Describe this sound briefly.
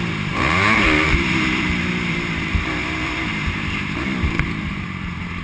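Dirt bike engine, heard from the rider's own machine, revving up and falling back again and again as the rider accelerates, shifts and rolls off through the track's turns and jumps.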